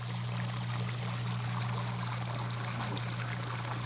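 Water running and splashing steadily into a pond from an inflow, with a steady low hum underneath.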